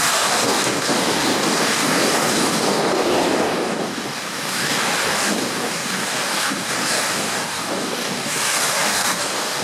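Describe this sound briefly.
Choppy open water, small wind-driven waves washing and lapping, with wind gusting on the microphone.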